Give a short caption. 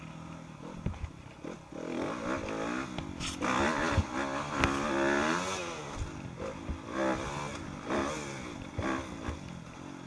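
Dirt bike engine ridden hard on a dirt track, its pitch climbing again and again as it is revved through the gears and dropping off between, with a couple of quieter off-throttle spells. Scattered clattering knocks from the bike over the bumps.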